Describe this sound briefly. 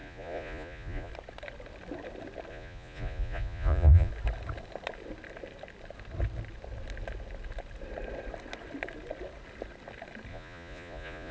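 Underwater sound picked up by a submerged camera while snorkelling: a steady muffled rush and bubbling of water.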